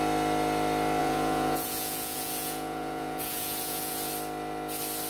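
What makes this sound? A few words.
spray gun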